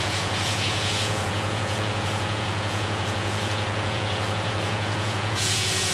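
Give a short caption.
Cummins six-cylinder diesel power unit running steadily, driving a Meadows No. 1 circular sawmill.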